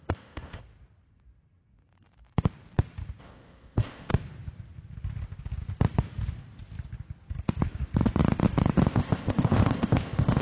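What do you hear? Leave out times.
Fireworks display.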